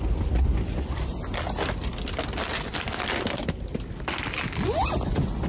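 Nylon tent fabric and clothing rustling and crinkling, with scattered light clicks and knocks, as someone moves about inside a small pop-up ice-fishing tent. Underneath runs a low rumble of strong wind, with a brief rising scrape about four and a half seconds in.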